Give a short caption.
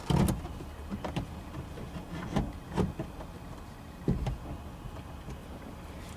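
Sharp plastic knocks and clicks as a Dodge Caravan's instrument cluster is pressed back into its dash opening: half a dozen separate knocks.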